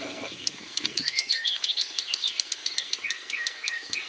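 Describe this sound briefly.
Songbirds chirping and calling.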